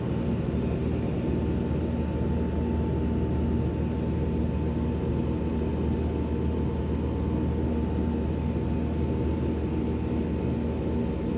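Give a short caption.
Trane rooftop air-conditioning unit running with its compressor on, a steady hum that holds level throughout.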